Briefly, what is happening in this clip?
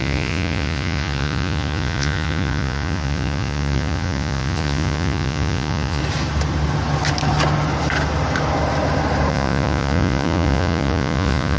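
Steady low mechanical hum.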